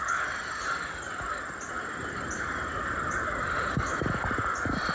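Crows cawing over and over in the distance. A few short, dull knocks come close together near the end.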